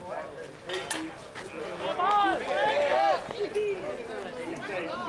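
Players calling out and chattering across a softball field, the voices rising to loud shouts about halfway through. A few short, sharp clicks come about a second in.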